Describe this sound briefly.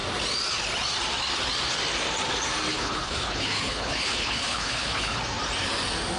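Several radio-controlled drift cars running together, their small electric motors and drivetrains whining in a high pitch that rises and falls as they accelerate and slide through the corners.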